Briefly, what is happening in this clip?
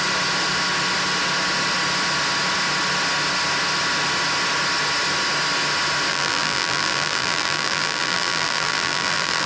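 Twin Detroit Diesel 6-71 two-stroke inline-six diesel engines, coupled through a common gearbox, running steadily to drive a 480-volt generator. The engine noise is loud.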